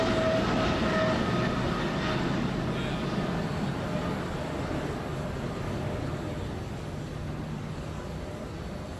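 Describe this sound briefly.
Boeing 777-300ER's twin GE90 turbofan engines at takeoff thrust: a loud jet roar with a fan whine that slowly falls in pitch as the airliner rolls past and lifts off.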